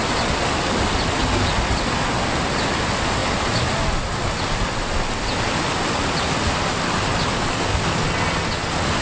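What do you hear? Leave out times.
Water from a two-tiered fountain's many jets splashing steadily into its basin, a constant rushing of falling water.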